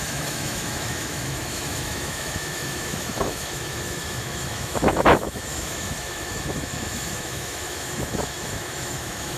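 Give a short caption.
Vögele Super 1800-2 tracked asphalt paver's diesel engine running steadily, with a constant high-pitched whine over the drone and a few brief louder bursts.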